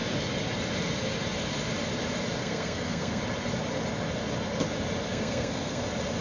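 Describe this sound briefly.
Microwave oven running with its steady hum and fan noise, mixed with the hiss of steam from a sealed Listerine bottle heating inside it as pressure builds.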